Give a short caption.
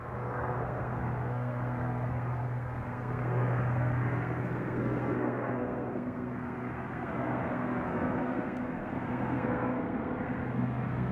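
Lockheed C-130J Super Hercules flying overhead, its four turboprops giving a steady low propeller drone over engine roar.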